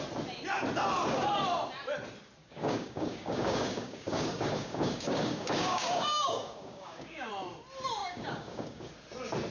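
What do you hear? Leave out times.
Wrestlers' bodies hitting a wrestling ring's mat, heard as repeated thuds and slams among shouting voices.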